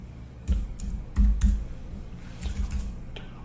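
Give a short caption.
Computer keyboard keys tapped in an irregular run of separate keystrokes while a phone number is typed into a dial field.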